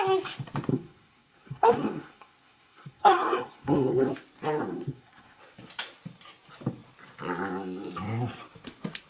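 A Eurohound puppy and a Nova Scotia Duck Tolling Retriever play-wrestling: a string of short growls and yelps about a second apart, several falling in pitch, then a longer growl a little before the end. It is play growling, fierce-sounding but not aggression.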